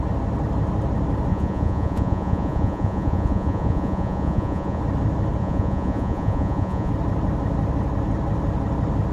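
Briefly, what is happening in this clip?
Diesel semi-truck engine idling steadily, heard from inside the cab.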